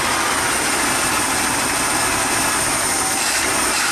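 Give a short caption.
1977 Dodge D150 Adventurer's carbureted engine running.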